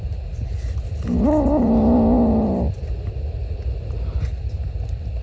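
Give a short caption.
A cat giving two long, low, drawn-out meows.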